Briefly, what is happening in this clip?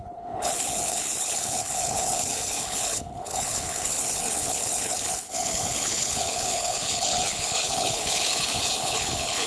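Homemade wood lathe running while a hand-held turning tool cuts a spinning wood blank: a steady, rough scraping over the hum of the machine, with a few brief breaks.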